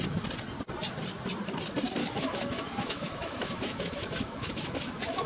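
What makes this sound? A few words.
battery plates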